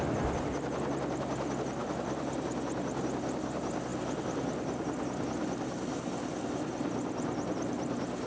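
Light helicopter running on the ground with its main rotor turning: a steady rotor and engine noise with a thin high whine and a fast, even chop.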